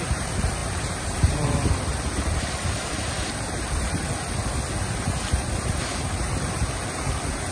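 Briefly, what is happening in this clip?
Running water splashing, a steady rushing noise.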